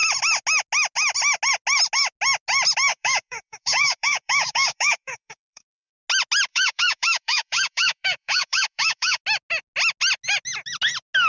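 Rail calling: a rapid series of squeaky notes, about five a second, for about five seconds. After a short pause comes a second, similar series, and it ends with a few longer falling squeals. This is a recorded lure call for rails.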